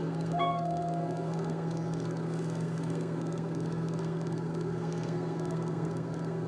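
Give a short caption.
Otis Series 1 elevator car travelling down one floor, a steady low hum throughout.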